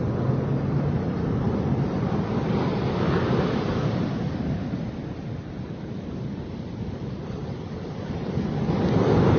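Storm-driven surf: heavy waves breaking and washing up over a flooded beach in a continuous rush. A big wave crashes near the end, the loudest moment.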